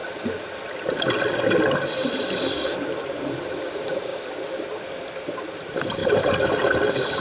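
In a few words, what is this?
scuba regulator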